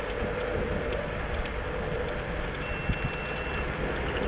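Xiaomi Mi Pro 2 electric scooter riding at speed: a steady whine from its hub motor over the rushing noise of tyres and wind, with faint regular clicks. A short, thin high tone sounds for about a second, about three seconds in.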